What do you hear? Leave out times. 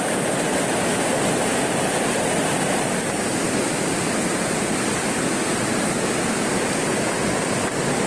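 Steady rushing of the Bode river flowing through its rocky gorge.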